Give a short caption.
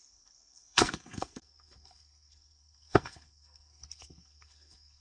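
Axe splitting firewood logs on a chopping block.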